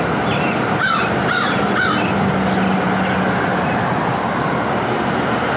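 A bird giving three short, harsh cawing calls in quick succession, about half a second apart, over a steady background hum.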